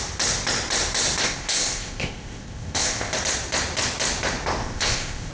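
Chalk striking a chalkboard in short, quick strokes to draw a dashed line, a run of sharp taps for about two seconds, then a second run after a brief pause.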